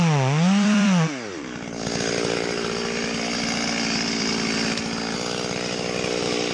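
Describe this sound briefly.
Chainsaw at full throttle cutting wood, its engine pitch dipping and recovering again and again as the chain bites into the cut.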